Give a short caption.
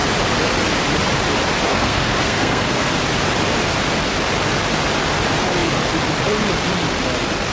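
A steady, loud rushing noise, even across low and high pitches, that does not change.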